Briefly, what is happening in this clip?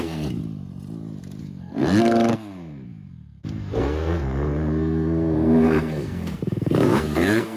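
A 250 dirt bike engine revving up and down.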